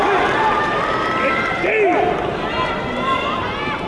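Shouted voices echoing in an arena over a background of crowd voices, with one loud shout about two seconds in.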